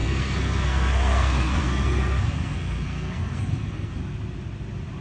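Low engine rumble of a motor vehicle with a hiss over it, louder in the first half and easing off about halfway through.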